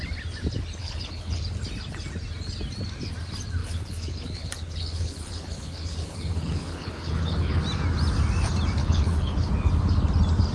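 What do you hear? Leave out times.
Seaside outdoor ambience: a steady low rumble with faint, scattered bird calls and small ticks.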